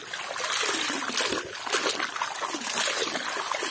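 Water splashing and sloshing as a plastic toy train is swished back and forth by hand in shallow muddy water to wash off the mud, in a run of irregular splashes. Near the end water pours off the toy as it is lifted.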